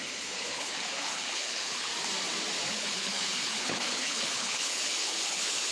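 A loud, steady hiss with no clear pitch.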